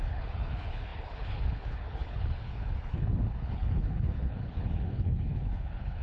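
Aircraft engine running: a loud, steady rumble, heaviest in the low end, that swells slightly about halfway through.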